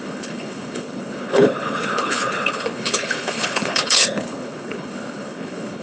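Handling noise from small objects being moved: a sharp knock, a brief squeak with light clattering, then a second sharp knock a little over two seconds later.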